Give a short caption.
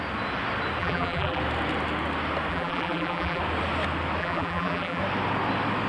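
Steady road traffic noise with the low hum of a vehicle engine running.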